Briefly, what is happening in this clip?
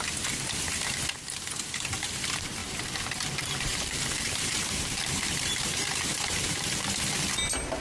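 Scattered metal clicks and taps of a spanner working the mounting bolts of a Bajaj Pulsar's front disc-brake caliper as it is fitted.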